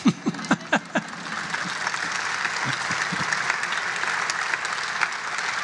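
Audience laughing in a few short bursts, then breaking into steady applause.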